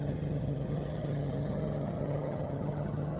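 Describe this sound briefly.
Two small Honda petrol engines running together, one on a cylinder (reel) mower and one on a rotary mower, as both mow at speed. A steady engine drone.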